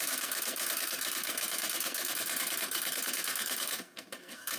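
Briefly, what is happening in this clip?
Brother daisywheel printer printing: a fast, even rattle of print-hammer strikes on the typewheel.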